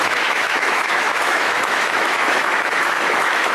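Steady applause from many people clapping together, a dense even patter of claps.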